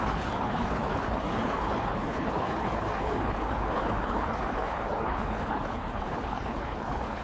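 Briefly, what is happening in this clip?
City street traffic: car engines and tyres on the road as a steady hum.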